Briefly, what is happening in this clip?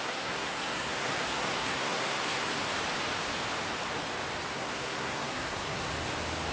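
Heavy rain falling steadily on palm fronds and garden foliage, an even, unbroken hiss.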